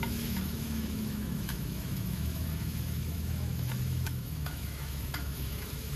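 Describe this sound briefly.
Mussel omelettes and bean sprouts frying on a large flat iron pan, with metal spatulas scraping and clicking on the iron now and then. Under it runs a loud, steady low rumble.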